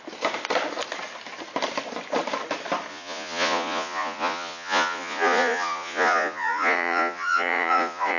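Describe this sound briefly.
Young puppies grumbling, whining and yapping in play while they are handled, with scuffling and handling noises.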